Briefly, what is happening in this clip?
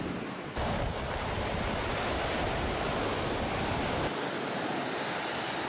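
Wind buffeting the microphone over surf washing onto the shore.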